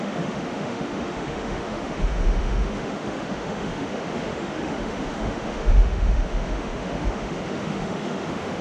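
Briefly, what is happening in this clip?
Fast mountain trout stream rushing over a rocky riffle: a steady rush of flowing water.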